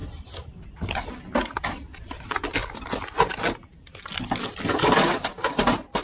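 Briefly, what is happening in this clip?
Small metal tie rod parts (heim joints, spacers, adapters) clinking and scraping on a metal workbench, with plastic parts bags rustling, in quick irregular handling noises.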